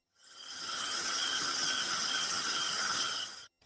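Steady insect buzzing and trilling, with a chirp repeating about twice a second. It fades in after a moment of silence and cuts off abruptly just before the end.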